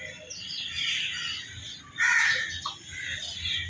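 Birds chirping in the background, with one louder, harsh call about two seconds in.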